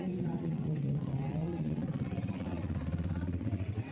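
A man's voice amplified over an outdoor loudspeaker, speaking into a microphone, with a heavy low hum under it.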